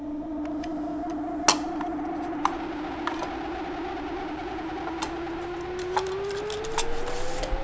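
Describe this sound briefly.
A sustained low drone holds steady.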